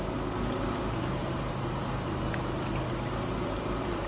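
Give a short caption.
A plastic spoon pressing wet grated ginger against a metal mesh sieve, with faint scattered clicks and scrapes as ginger juice drips into the bowl below, over a steady low hum.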